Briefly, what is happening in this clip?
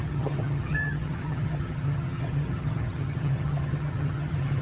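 Steady low background rumble.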